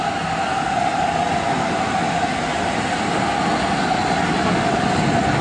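Running noise of a passenger train heard through an open carriage window: a steady rushing noise with a held whine running through it, growing slightly louder.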